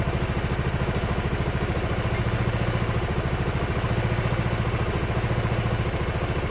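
Honda Varadero 125's V-twin engine idling steadily with an even exhaust beat, its carburettor air screws being set for a better idle.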